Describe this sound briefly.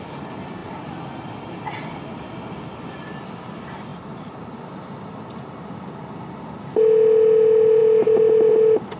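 Steady noise inside a slowly moving car.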